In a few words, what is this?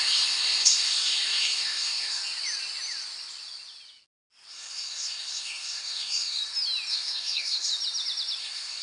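birds and insects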